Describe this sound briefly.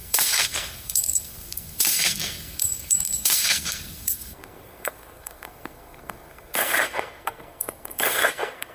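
Suppressed gunshots through a Tion Grenadier 45 suppressor.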